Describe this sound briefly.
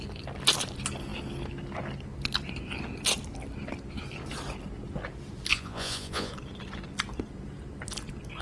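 Close-miked eating sounds of a man eating Samyang cream carbonara instant ramen noodles: chewing and drawing noodles into his mouth, with sharp, irregular wet mouth clicks.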